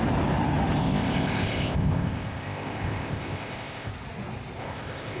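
Norfolk Southern freight train's cars rolling past at a distance: a steady low rumble that drops off a little after two seconds in.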